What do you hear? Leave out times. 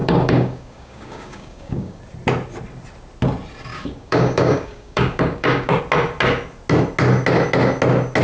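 Wooden stretcher bars being knocked together with a hammer, their slotted corner joints driven home.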